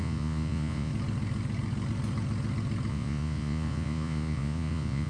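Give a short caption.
Porsche 964 Carrera 2's air-cooled 3.6-litre flat-six running through a Fabspeed cup pipe (primary muffler bypass) and Dansk G-pipe, idling steadily and warm.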